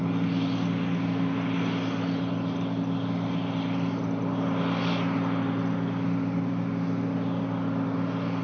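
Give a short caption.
John Deere 9580i WTS combine harvester running steadily while harvesting wheat: a constant engine and threshing hum with several steady low tones and a faint high whine.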